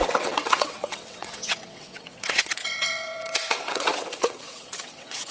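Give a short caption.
A Nerf Mega Talon blaster firing foam darts, with sharp clicks and knocks as darts hit plastic cups and the cups clatter down off a stacked pyramid.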